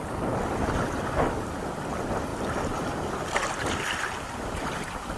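Fast river water rushing and churning around a moving canoe in a riffle, with wind buffeting the microphone. A brief splash comes about three seconds in.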